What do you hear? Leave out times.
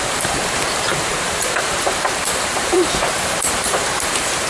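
Irregular light clicks and knocks of a person crawling on hands and knees through a suspended tunnel of wooden slats, the hands, knees and shoes tapping on the boards.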